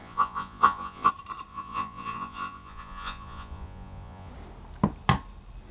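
Screwdriver unscrewing a rusty spoke nipple from a spoked motorcycle rim: small irregular metal clicks and scratching, with a faint steady thin tone under them for the first half, then two sharper clicks near the end as the nipple comes free.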